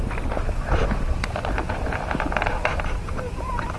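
Irregular light clicks and rustles of fishing tackle being handled, rod and reel, by someone standing in wet, grassy swamp.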